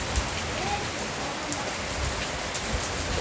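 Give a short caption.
Steady rain falling.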